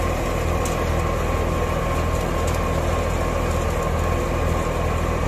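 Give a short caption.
Tractor engine running steadily under load, driving a multi-purpose thresher through its PTO shaft, with the thresher's drum and belt pulleys spinning: a loud, unbroken mechanical din with a low engine hum.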